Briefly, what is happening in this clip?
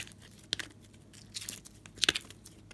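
Rainbow slime being peeled out of a plastic mould and squeezed by hand, giving sticky crackling and popping in quick irregular clicks.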